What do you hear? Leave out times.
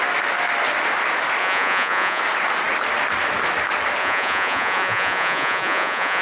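A large audience applauding.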